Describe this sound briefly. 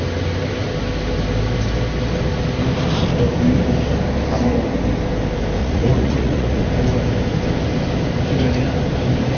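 Steady interior rumble of a city bus on the move, engine and road noise with a constant hum.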